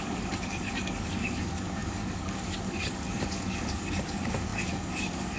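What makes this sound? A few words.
spoon stirring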